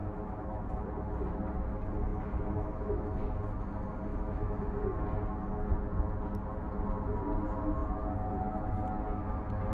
hidden sounds, resonance inside a hand railing outside a newspaper shop at Tallinns main train station
Tallinn, Estonia, 19 April 2011, ~16:00